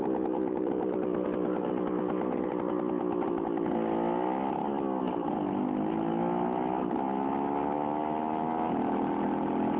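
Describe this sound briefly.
Hercules Prima 5 moped's 50 cc two-stroke engine running through a tuning exhaust with a shortened P2 header pipe, with its typical crackling two-stroke putter.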